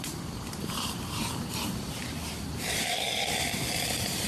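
Small wood campfire crackling with occasional sharp pops, and a brief louder rush of noise about three seconds in.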